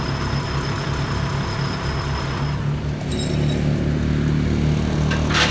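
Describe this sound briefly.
Heavy diesel truck engine idling steadily.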